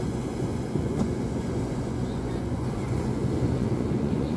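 Surf washing onto the beach with sea wind rumbling on the microphone: a steady low rushing noise.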